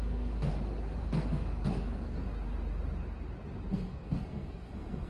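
DSB IC3 (MF) diesel multiple unit running past along the platform, with a steady low hum under it. Its wheels click over the rail joints several times, and the hum drops away about three seconds in.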